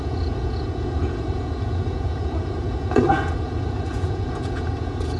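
Steady low background rumble, with one sharp knock a little past halfway through.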